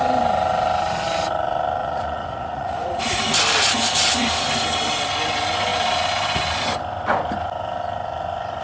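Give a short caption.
A steady mechanical hum with two held tones.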